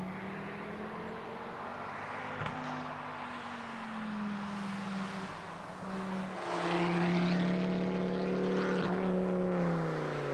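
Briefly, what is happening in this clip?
Ford Focus ST's turbocharged five-cylinder engine working hard through an autoslalom.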